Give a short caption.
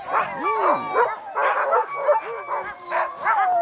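A yard of sled dogs barking, yipping and howling all at once, many overlapping calls with a few drawn-out howls: the excited clamour of dogs eager to run.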